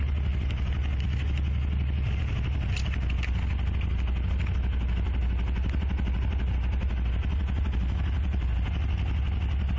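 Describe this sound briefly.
Small motorcycle engine idling steadily.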